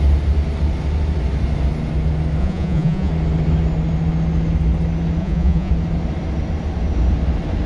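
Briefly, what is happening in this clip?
Scania L94UB single-deck bus heard from inside the passenger saloon while under way: a steady low engine drone with road noise.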